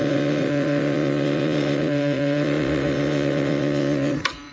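Oral-B iO electric toothbrush motor running with a steady hum, then stopping abruptly with a click about four and a half seconds in.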